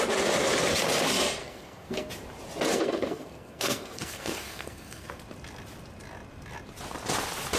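A portable pull-up projector screen being lowered and packed into its case, first a sliding rustle, then two sharp clacks about a second apart, with lighter knocks of gear being handled near the end.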